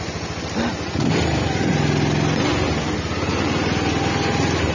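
Motorcycle engine running as the bike rides over a rough, rocky dirt track, the engine note picking up and getting louder about a second in.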